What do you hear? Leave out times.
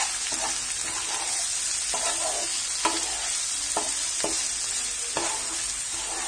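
Bhindi masala (okra, tomato and ground spices) sizzling in oil in a nonstick frying pan while a spatula stirs it, with irregular scrapes and taps of the spatula against the pan over a steady hiss.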